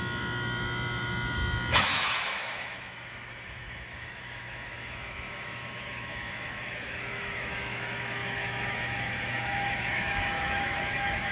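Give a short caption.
NJ Transit ALP-45DP locomotive humming and whining with several steady tones as it moves slowly off.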